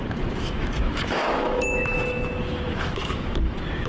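A metallic clang about a second in, followed by a ringing tone that holds for over a second and then cuts off, over a steady background hiss.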